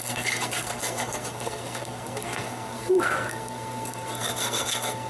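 Table knife sawing through a thin, charred pizza crust on a plate while a fork holds it: faint scraping with scattered small crunching ticks. A brief louder sound comes about two and a half seconds in.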